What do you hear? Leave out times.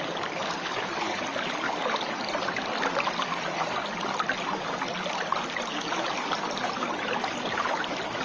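Steady running water, an even, unbroken flowing sound.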